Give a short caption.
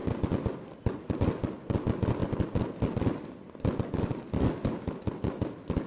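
Fireworks display.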